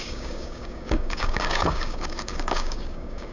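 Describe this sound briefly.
Foil-wrapped 2018-19 Upper Deck Series 1 hockey card packs crinkling as they are pulled out of the hobby box and stacked, with sharp taps as packs are set down.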